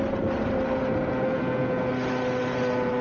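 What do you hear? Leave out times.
Suzuki GSX-R1000 inline-four engine running hard at high revs, its pitch climbing slowly as the bike accelerates.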